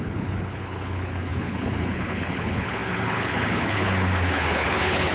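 2005 Ford Mustang GT's 4.6-litre V8 rumbling through an off-road H-pipe and Flowmaster Super 44 mufflers, growing steadily louder as the car drives up and comes alongside. Its note drops a little near the end.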